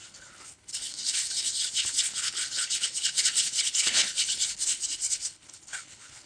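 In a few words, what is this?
paintbrush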